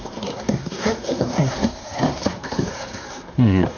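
A cardboard box being unpacked: the taped flap pulled open and the flaps folded back, with irregular rustling, scraping and small knocks of cardboard and the coiled air hose inside.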